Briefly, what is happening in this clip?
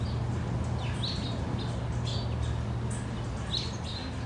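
Small backyard songbirds chirping: many short, high calls scattered throughout.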